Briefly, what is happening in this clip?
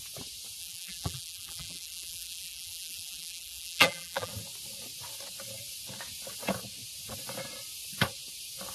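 Hammer striking rock to break stone by hand.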